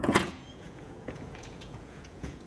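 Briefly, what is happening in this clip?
A storm door and a house front door being opened: scattered latch and handle clicks.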